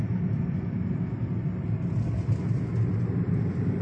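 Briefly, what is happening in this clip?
Steady road and engine noise inside a moving Renault car's cabin at highway speed: a low, even drone with tyre hiss.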